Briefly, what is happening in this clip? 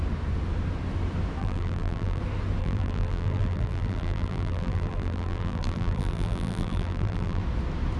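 City street ambience beside a road: a steady low rumble of traffic.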